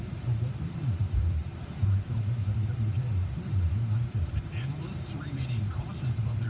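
A man's voice talking, low and muffled, inside a car's cabin over the low rumble of the car idling in traffic.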